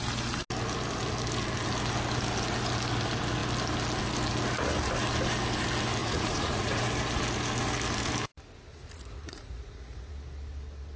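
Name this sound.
frying pan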